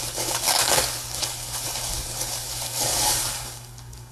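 Packing wrap rustling and crinkling as a wrapped mug is pulled free by hand, with a louder crinkle about a second in and a swell of rustling near three seconds.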